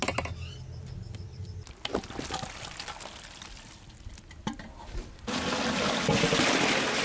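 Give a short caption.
Small sharp clicks and taps of a knife working through fresh prawns, over a steady faint high tone.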